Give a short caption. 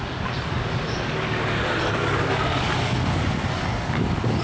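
Steady motor vehicle and road noise.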